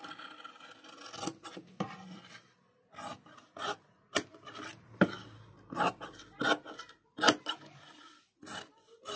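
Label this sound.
scissors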